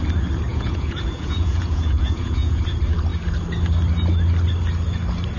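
Lakeside evening ambience: insects and a bird calling with short, quickly repeated sweeping chirps, and a high insect tone pulsing above them, over a steady low hum.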